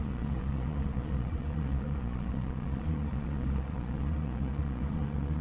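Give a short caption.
Airbus A320ceo landing, heard from inside the cabin over the wing.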